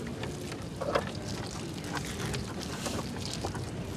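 Small boat's motor running steadily, with a few sharp knocks and clatters, the loudest right at the start and about a second in.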